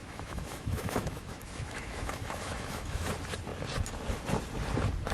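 Drawstring bag being handled and opened: fabric rustling with scattered small clicks and knocks.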